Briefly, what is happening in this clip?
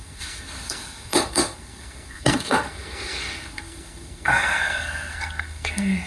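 Metal rod tapping on a metal casting pattern bedded in green sand, rapping it loose before it is drawn from the mold.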